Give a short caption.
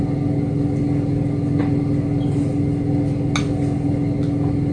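Steady low hum of room or appliance noise, with three faint clicks of a metal spoon against a glass bowl and muffin tin as filling is spooned into pastry cases.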